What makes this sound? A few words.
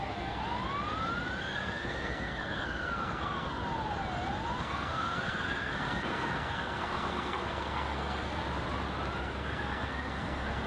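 siren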